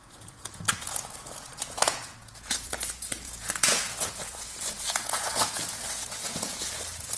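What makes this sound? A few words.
shrink wrap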